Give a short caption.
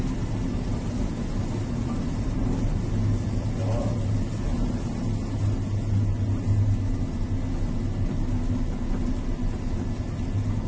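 Steady low rumble and hum of a cargo ship under way in heavy seas: the ship's engine and hull vibration, with wind and breaking waves over it.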